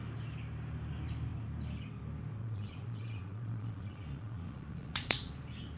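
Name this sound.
clicker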